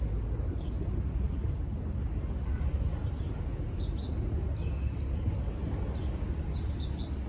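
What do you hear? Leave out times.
Steady low outdoor rumble, with short high chirps from small birds scattered throughout.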